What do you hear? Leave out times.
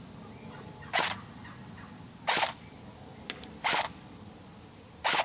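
Colt M4A1 airsoft electric gun (AEG) firing single shots on semi-automatic.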